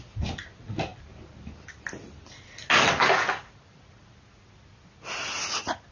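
Movement and handling noises: a few light knocks and thumps, then a short loud rushing noise about three seconds in and a softer, breathy one near the end.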